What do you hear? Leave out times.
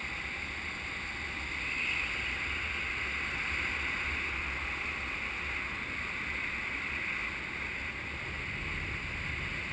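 Steady rush of airflow over a GoPro action camera in paragliding flight.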